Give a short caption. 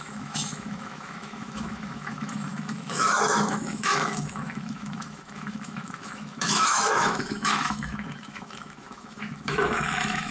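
Mixed vegetable curry simmering and bubbling in a kadai, with a spoon stirring and scraping through it in half a dozen short bursts. After two brief cuts to silence, a steady hissing bubble from the simmering pan.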